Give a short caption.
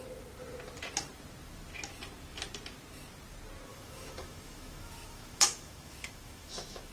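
Scattered sharp clicks and taps of test leads and alligator clips being handled and connected on a desk.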